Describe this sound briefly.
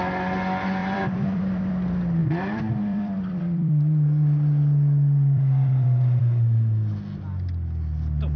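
Fiat Punto 75 ELX's four-cylinder petrol engine running with no mufflers on the exhaust, loud inside the cabin as the car is driven. The revs climb and drop back several times.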